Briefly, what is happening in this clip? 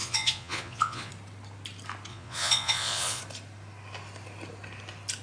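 Chopsticks clicking and scraping against a ceramic rice bowl as rice is shovelled into the mouth: scattered sharp clicks.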